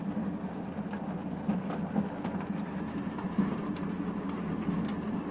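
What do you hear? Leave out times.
Fendt 818 tractor's six-cylinder diesel running steadily under load, driving a Dondi rotary ditcher as its rotor cuts a trench and flings out soil.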